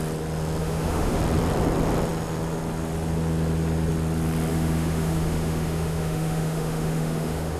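Electric paramotor's motor and propeller running steadily in cruise flight, an even hum with a stack of steady tones and a rush of noise above it.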